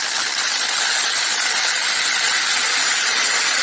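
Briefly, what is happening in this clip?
A Saker 4-inch cordless 20-volt mini electric chainsaw running at full speed and cutting through a dead branch.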